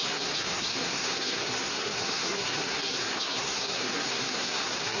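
Outdoor ambience: a steady hiss with short, high chirps that come in three quick clusters, about three seconds apart.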